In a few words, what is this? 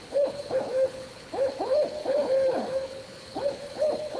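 owl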